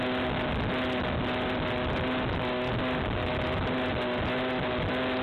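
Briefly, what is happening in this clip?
A 2002 Arctic Cat ZR600 EFI snowmobile's two-stroke twin engine accelerates hard.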